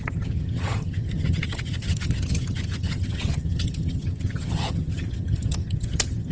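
Hands rubbing and handling a raw whole chicken on aluminium foil: soft scraping and light crinkles with a few sharp clicks, the loudest near the end, over a steady low rumble.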